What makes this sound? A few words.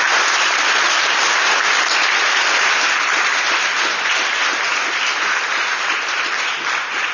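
applause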